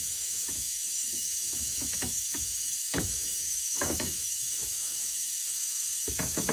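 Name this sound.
hand tools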